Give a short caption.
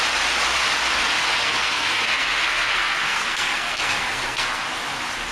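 Steady rain hiss.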